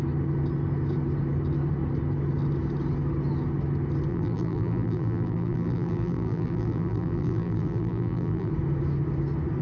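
Cabin noise of a Boeing 737-800 taxiing, heard from inside at a window seat over the wing. The CFM56-7B engines run at low power, giving a steady low drone with a few constant hum tones.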